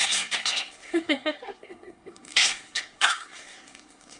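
Baby laughing in short breathy huffs, with a quick run of little voiced giggles in the middle and two more sharp huffs a little after halfway.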